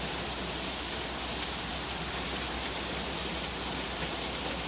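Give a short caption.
Heavy tropical downpour: dense, steady rain hiss with no let-up, falling onto flooded ground.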